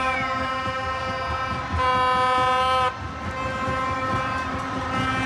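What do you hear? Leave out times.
Football fans blowing plastic vuvuzela-type horns.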